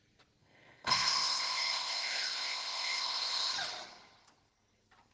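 The 27-spindle drilling head of a Vitap Alfa 27T boring machine starts abruptly about half a second in, runs steadily with a high whine for nearly three seconds, then shuts off and spins down with falling pitch.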